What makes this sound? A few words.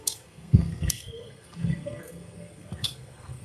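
chewing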